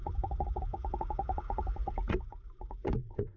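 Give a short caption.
Sound picked up by a submerged camera: a steady low rumble of moving water, with many knocks and scrapes in clusters, like the camera housing bumping and rubbing against the rocks.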